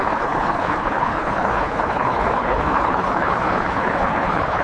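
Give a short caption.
A loud, steady rushing noise with a low rumble underneath.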